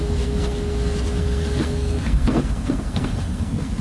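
Soft rustling and handling of stretchy leggings fabric as it is folded, rolled and tucked into a wooden dresser drawer, with a few faint taps. A faint steady hum stops about two seconds in.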